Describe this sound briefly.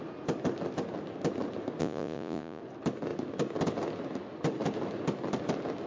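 Fireworks display.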